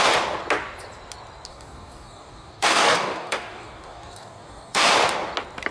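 Glock 43 9mm subcompact pistol fired three times in slow aimed fire, shots about two to three seconds apart. Each shot has a short decaying tail and a fainter sharp click about half a second after it.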